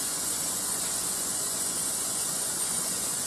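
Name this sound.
faucet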